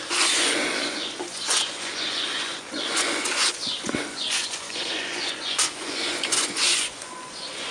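Paper towel wiping oil across a metal plancha plate in repeated swishing strokes, with a couple of sharp clicks between them.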